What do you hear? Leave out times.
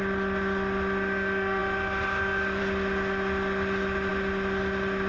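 Skywalker 1680 FPV plane's electric motor and propeller, heard from on board, whining steadily.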